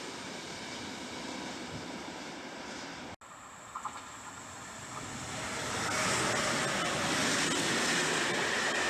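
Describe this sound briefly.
Freight train of covered hopper wagons passing close by, wheels clattering over the rail joints.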